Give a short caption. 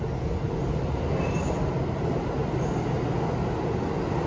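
New York City subway train running through an underground station.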